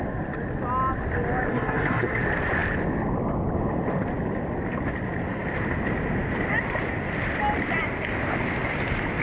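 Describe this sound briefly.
Surf washing in over a sandy beach, with wind buffeting the microphone.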